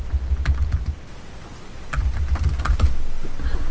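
Typing on a computer keyboard: light, irregular key clicks over a low rumble.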